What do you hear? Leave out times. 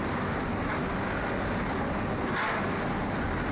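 Loud, steady running noise from aluminium dross processing machinery.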